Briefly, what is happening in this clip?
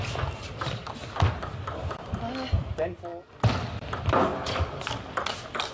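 Table tennis play: the small plastic ball cracking off the players' bats and bouncing on the table in a string of sharp, irregularly spaced clicks, with the clicks ringing in a large hall.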